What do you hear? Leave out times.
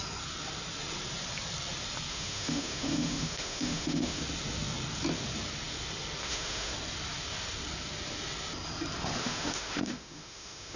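Chestnuts roasting on a wire grill over hibachi charcoal.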